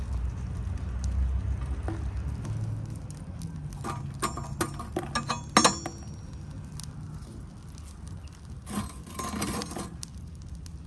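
Metal fire tongs clinking and tapping against a metal samovar's firebox as burning embers are loaded into it: a run of sharp clicks ending in a loud ringing clink about five and a half seconds in, then a short scrape of embers about eight and a half seconds in.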